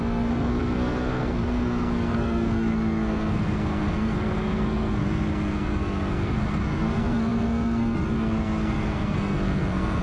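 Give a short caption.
Suzuki Raider 150 Fi's single-cylinder engine running under way at steady revs, over a steady rush of wind and road noise. The engine's pitch dips briefly a few times.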